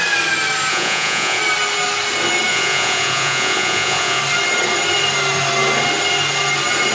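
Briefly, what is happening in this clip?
Handheld belt sander running on wooden floorboards with a steady, high-pitched whine, grinding down a raised board edge.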